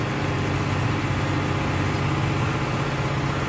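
Old bus engine running steadily while the bus drives along, heard from inside the driver's cab as a constant low hum over road noise.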